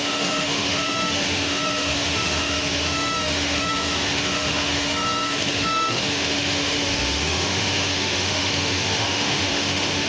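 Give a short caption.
Diesel engines of a wheel loader and a loaded dump truck running steadily.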